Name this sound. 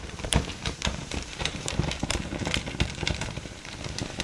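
fire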